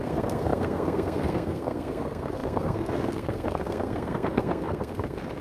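Wind buffeting the microphone over the steady running noise of a fishing boat at sea, with a few faint clicks.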